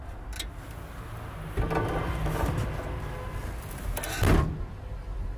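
A low steady hum with a few sudden noises: a short rush about one and a half seconds in, then, a little before four and a half seconds in, the loudest sound, a slam of a car's raised rear hatch being pulled down shut.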